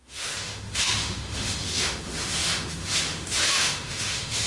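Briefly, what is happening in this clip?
Soft swishes and scuffs of two people's arms, sleeves and feet brushing and shuffling as they trade strikes and blocks, several short bursts over a low steady room hum.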